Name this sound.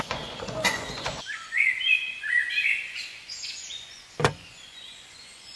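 small motor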